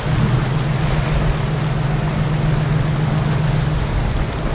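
Motorboat engine running with a steady low drone, over the rush of water and wind.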